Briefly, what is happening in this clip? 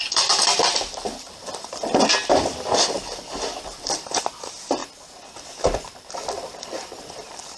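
An empty plastic barrel being handled and carried: clinks, scrapes and hollow knocks.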